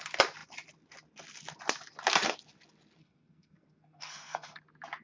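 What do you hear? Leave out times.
Plastic shrink wrap being torn off a trading-card hobby box and crumpled: a quick run of crinkling and tearing crackles.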